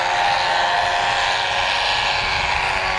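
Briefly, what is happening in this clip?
Excavator-mounted stump grinder chewing into trees and stumps under load: the grinder's spinning cutter head gives a steady whine that wavers slightly in pitch, over the excavator's diesel engine rumble.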